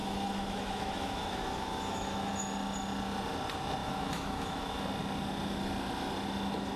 wien x. - wien süd s-bahn
wien süd s-bahn
30 November 2009